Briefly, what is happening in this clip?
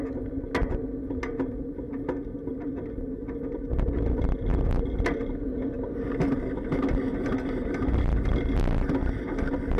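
A bicycle in motion, heard through a camera sealed in a waterproof case on the bike: a steady hum with frequent sharp clacks and bumps from the frame.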